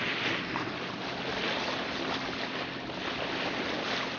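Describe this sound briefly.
Water rushing and splashing along a sailboat's hull as it moves, with wind on the microphone. The noise rises and falls gently over a steady low hum.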